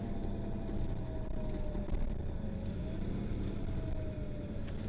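Mercedes-Benz Citaro Facelift city bus running, a loud low engine rumble with a steady whine over it that sags and rises slightly in pitch.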